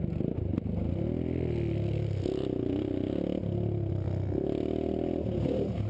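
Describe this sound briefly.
Pit bike's small single-cylinder engine revving up and dropping back again and again.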